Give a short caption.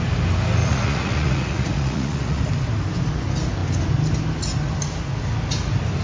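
Metal spoon scraping and clinking against a metal serving pan as cooked seblak is scooped into a ceramic bowl.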